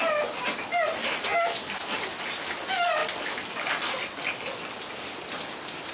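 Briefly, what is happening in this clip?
Pug puppy whining and yelping.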